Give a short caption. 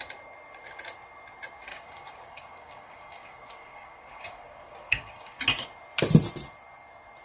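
Scattered light metallic clicks and taps of tools and metal parts being handled.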